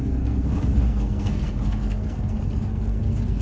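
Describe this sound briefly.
City bus driving, heard from inside near the front: a steady low engine and road rumble.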